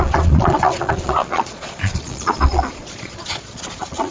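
Chickens clucking in short, scattered calls.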